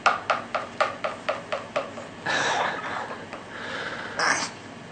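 Small spoon rapidly tapping and scraping in a plastic feeding bowl, about nine quick ringing clicks over two seconds while scooping up baby food. Then two short breathy noises, a snort-like breath and a sniff.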